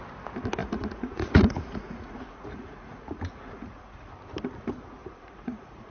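Irregular light knocks and clicks, one louder than the rest about a second in, over a faint steady hiss.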